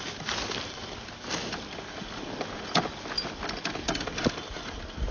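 Scale RC rock crawler (RC4WD Trail Finder 2 with a brushed 550 motor) driving slowly over loose rocks: the tires crunch over stones with irregular sharp clicks and knocks, under a faint electric motor and gear hum.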